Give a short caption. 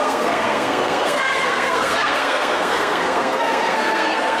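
Indistinct chatter of people's voices echoing in a large underground pedestrian underpass, a steady wash with no clear words.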